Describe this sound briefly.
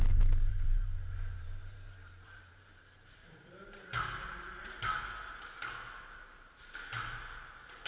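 Squash rally.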